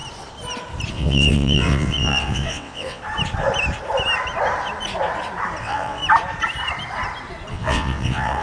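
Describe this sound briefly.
Dog barking in repeated bursts of several quick barks, with short pauses between the bursts.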